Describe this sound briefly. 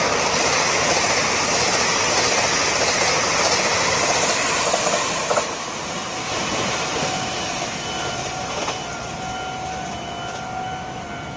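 Level-crossing warning signal ringing steadily with the barriers down.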